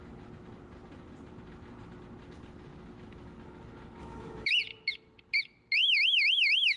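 Battery-powered exit-door alarm on a panic bar sounding as a fresh 9-volt battery is connected. About four and a half seconds in it gives three short high chirps, then a fast warbling high-pitched alarm tone for just over a second that cuts off. It shows the dead battery was why the alarm stayed silent.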